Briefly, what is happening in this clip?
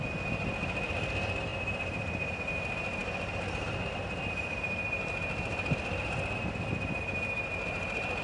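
Heritage British diesel locomotives, among them a BR green Class 20, idling: a steady low engine rumble under a thin, steady high whistle.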